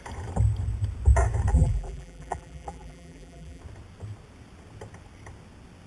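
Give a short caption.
Knocks and thumps carried through a Feelfree Lure 11.5 kayak's plastic hull as the seated angler shifts and handles his paddle.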